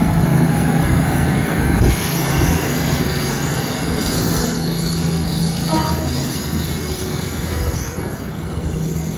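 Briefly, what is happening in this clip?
Transport for Wales Class 150 diesel multiple unit running under power as it passes close beneath, its engines giving a steady low drone. A few sharp thumps come from the wheels over rail joints.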